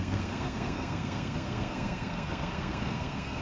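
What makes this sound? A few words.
motorcycle engine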